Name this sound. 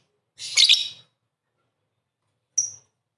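lovebird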